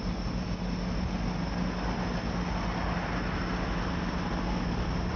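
Steady distant rumble of city traffic and railway, with a low steady hum and a light hiss.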